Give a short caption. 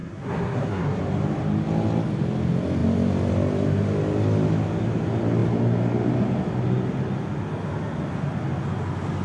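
Motor vehicle on the road.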